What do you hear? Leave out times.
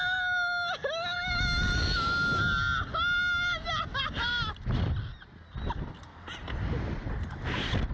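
Screams and laughing yells from riders just launched on a slingshot reverse-bungee ride.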